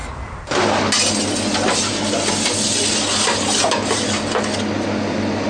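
Metal pizza pan and utensils clinking and scraping at a pizza oven, with sharp clinks scattered over a steady low hum; the sounds start just under a second in.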